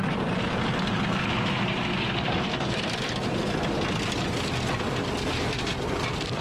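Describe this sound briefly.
Tractor-driven flail mower shredding pruned fruit-tree brush: a steady rushing clatter of flails smashing wood, with frequent cracks and snaps, over the tractor's engine running.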